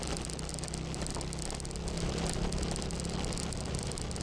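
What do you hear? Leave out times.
Motorcycle engine running steadily at cruising speed, with wind buffeting the microphone and tyre rumble on a concrete road.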